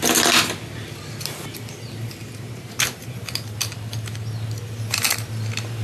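Small clicks and rattles of a disassembled hot air gun's plastic housing, heating element and fan motor being handled and picked at with tweezers. A short rattling clatter comes about half a second in, then a few scattered light clicks.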